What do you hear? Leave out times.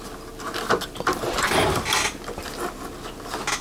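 Irregular small clicks and rustles of hands handling a multimeter's circuit boards and pushing test-lead plugs and clips into place.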